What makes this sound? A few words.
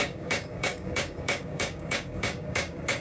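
hammer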